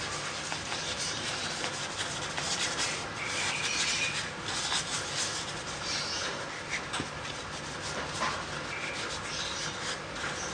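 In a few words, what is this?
paintbrush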